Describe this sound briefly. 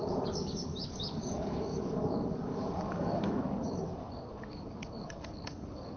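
Male lazuli bunting singing.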